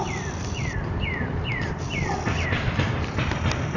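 A bird singing a run of about six short whistled notes, each sliding downward, about two a second, then stopping near the three-second mark. Faint background noise with a few soft clicks runs underneath.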